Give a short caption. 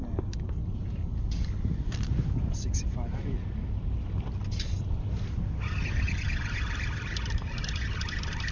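Low, steady rumble of wind and water around a small inflatable boat.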